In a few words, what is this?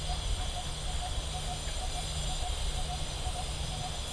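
outdoor ambience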